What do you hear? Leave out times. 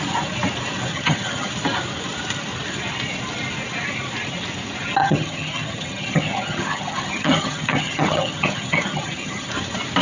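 Chopped garlic sizzling steadily in butter and oil in a pan, frying toward golden brown. A wooden spatula stirs it, with sharp knocks against the pan at irregular moments.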